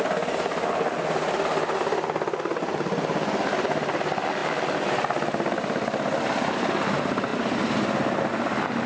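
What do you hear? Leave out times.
Navy H-60 Seahawk helicopter's turbine engines and rotor running steadily as it hovers and flies with a cargo net slung beneath it, with a steady whine through a continuous rush of noise.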